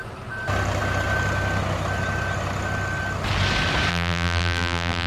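Vehicle reversing beeper sounding a steady series of short, even, high beeps, a little more than one a second, over a continuous low rumble and hiss.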